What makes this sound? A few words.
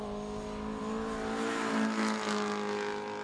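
rally car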